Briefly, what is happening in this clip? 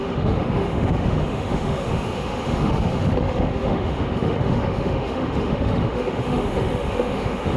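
Heavy wind rumble on the microphone of a camera riding along on a road bike at race speed, with tyre and road noise beneath.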